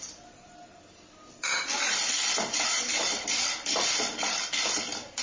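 Peanuts roasting in a nonstick pan being stirred with a wooden spatula, the nuts clattering and scraping against the pan in quick repeated strokes that start about one and a half seconds in, after a short quiet spell.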